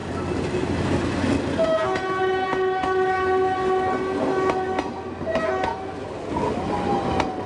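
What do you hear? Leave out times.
Philippine National Railways diesel train sounding its multi-tone horn again and again.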